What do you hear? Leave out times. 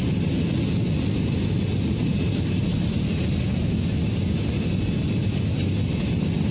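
Jet airliner cabin noise heard from a window seat as the plane rolls along the runway: a loud, steady engine rumble and rushing noise.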